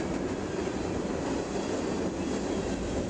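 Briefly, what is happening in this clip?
Freight train cars rolling past, the wheels clattering steadily over the rail joints without a break.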